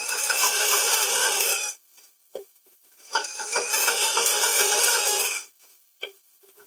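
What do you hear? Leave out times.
A black domestic sewing machine stitching through fabric in three short runs, each a quiet, fast, even chatter, with small clicks in the pauses between them.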